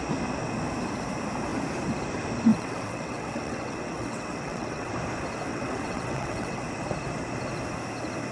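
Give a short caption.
A steady chorus of night insects such as crickets, trilling on several high pitches at once.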